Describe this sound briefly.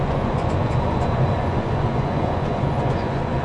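Cab noise of a moving electric monorail on rubber tyres: a steady running rumble with motor whine and a constant high-pitched tone.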